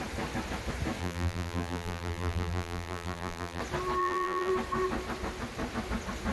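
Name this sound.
steam locomotive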